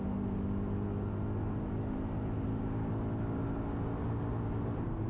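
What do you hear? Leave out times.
Toyota 86's naturally aspirated 2.0-litre flat-four engine driven hard on a racing lap, heard from inside the cabin. Its pitch climbs through the revs and drops at each gear change, falling away and sweeping back up a few times as the car brakes and downshifts for corners.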